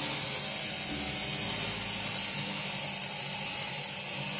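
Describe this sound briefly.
Abrasive cut-off saw cutting through a motorcycle exhaust pipe.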